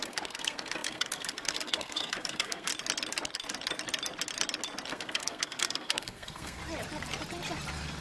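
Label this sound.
truck engine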